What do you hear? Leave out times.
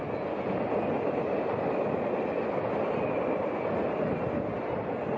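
Union Pacific streamlined passenger cars passing at speed: a steady rush of steel wheels on the rails, with some clatter over the rail joints.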